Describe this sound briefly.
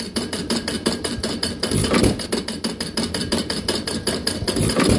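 Fuller & Johnson 1½ HP hit-and-miss engine running unloaded.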